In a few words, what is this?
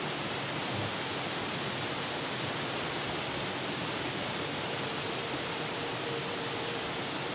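waterfall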